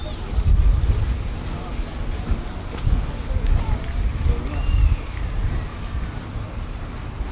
after a long day in the amusement park some children and grown-ups walk home singing
Montevideo, Uruguay